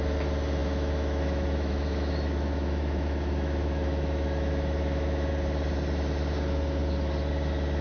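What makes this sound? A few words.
excavator engine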